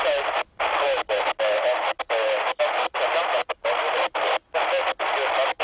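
Air-band radio receiver hissing with static, a weak, unreadable transmission buried in the noise. It keeps breaking up with sudden short dropouts, two or three times a second.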